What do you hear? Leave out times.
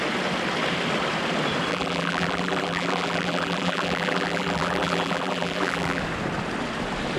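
Steady rushing of a rain-swollen creek's flowing water.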